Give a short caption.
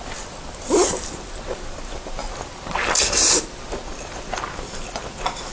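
Close-miked slurping and chewing of japchae, stir-fried glass noodles with vegetables, in short irregular wet bursts.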